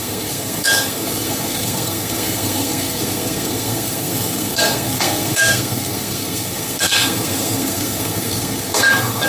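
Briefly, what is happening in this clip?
Spatula clanking and scraping against a metal wok in irregular strokes, over a steady sizzle of food frying in oil.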